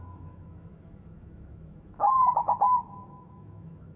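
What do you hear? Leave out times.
White zebra dove (perkutut) cooing: seven short phrases, each a quick stutter of notes ending in a held note.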